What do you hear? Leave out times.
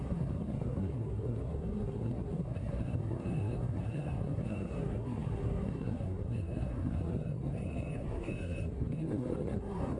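Wind buffeting the microphone of a paraglider in flight.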